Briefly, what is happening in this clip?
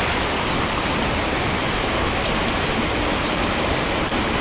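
Mountain stream water rushing steadily.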